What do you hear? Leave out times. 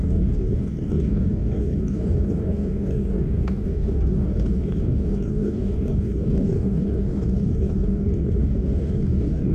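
Steady, loud wind noise on the microphone mixed with tyre noise on a crushed-stone trail, from a camera moving along it at cycling speed.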